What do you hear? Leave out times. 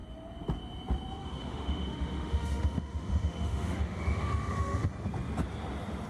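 Melbourne D1-class Siemens Combino tram pulling away and accelerating, its traction motor whine rising steadily in pitch.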